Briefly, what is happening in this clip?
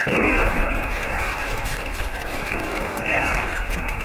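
An explosion.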